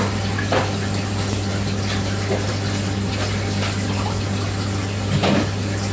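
Aquarium filter running: a steady low hum from its pump, with water trickling and a few soft splashes or plops, the loudest one near the end.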